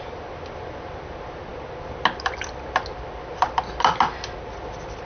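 Irregular light clicks and taps from a watercolour brush knocking against the palette and water jar while paint is mixed. They start about two seconds in and the loudest come a little after the middle.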